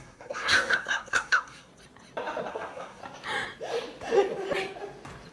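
A person laughing in short repeated bursts, with a few breathy snickers.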